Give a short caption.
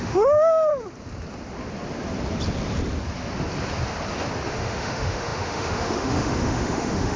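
Whitewater rushing steadily around a raft on a class III river, with wind buffeting the microphone.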